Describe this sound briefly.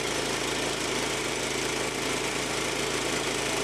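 Small air-cooled engine on a portable bandsaw mill running at a steady speed, with no change in pitch as the saw head is cranked slowly toward the log.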